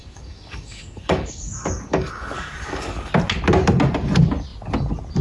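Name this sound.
jump leads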